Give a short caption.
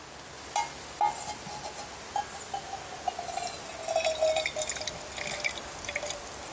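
Cowboy coffee poured from a stainless steel pot into an enamel mug: a faint trickle and dripping of liquid, with a thin tone that slowly falls in pitch.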